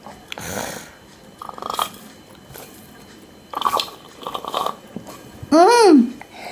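Two people sucking milk up through flavour drinking straws: several short wet slurping and sucking sounds. About five and a half seconds in comes a short hummed 'mmm' that rises and then falls in pitch.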